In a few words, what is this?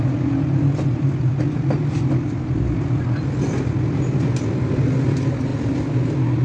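vehicle engine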